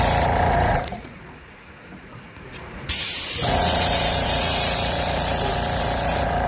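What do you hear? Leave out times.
Airbrush spraying orange paint in three long, steady hissing bursts over the hum of its small airbrush compressor.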